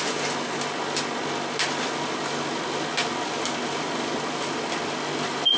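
Cardboard and plastic toy packaging being handled and opened: a few light clicks and taps, then one short, sharp high squeak near the end.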